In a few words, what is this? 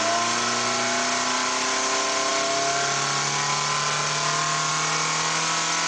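outboard motor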